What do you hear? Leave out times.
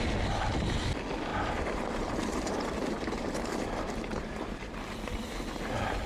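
Wind buffeting the action camera's microphone while a Trek Remedy mountain bike rolls along a dirt and gravel trail, with steady tyre rumble and rattle from the bike over the ground.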